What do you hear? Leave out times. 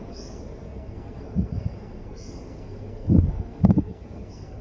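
A bird chirping.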